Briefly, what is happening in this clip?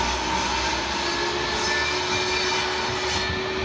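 Table saw ripping an 8/4 white oak board.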